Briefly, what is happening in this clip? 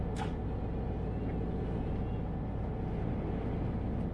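Scania truck driving, its engine and road noise a steady low rumble inside the cab.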